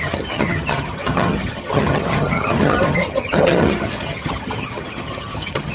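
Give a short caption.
Caged quail calling with many short, high, repeated chirps.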